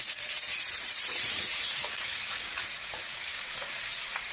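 Washed ridge gourd pieces sizzling in hot mustard oil as they are dropped by hand into a kadai, the frying hiss louder for the first second or so and then settling, with a few soft ticks of pieces landing.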